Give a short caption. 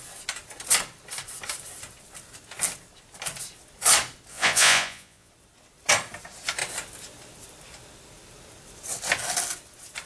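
Large kitchen knife cutting a tough carnival squash on a cutting board: repeated sharp knocks of the blade against the board and short rasping scrapes as it forces through the hard rind and firm flesh.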